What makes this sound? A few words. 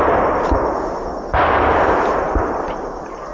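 gunshot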